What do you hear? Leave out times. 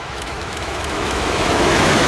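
Deutsche Bahn ICE high-speed train passing at speed: a rush of air and wheel noise that swells, dips briefly.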